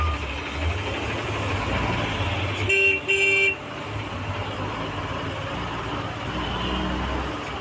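Low rumble of a city bus's engine and road noise heard inside the cabin while it drives in traffic, with a vehicle horn giving two short toots about two and a half seconds in.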